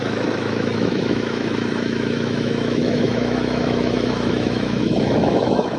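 Motorcycle engine running steadily under way, a constant low drone with road and wind noise; the sound drops out abruptly near the end.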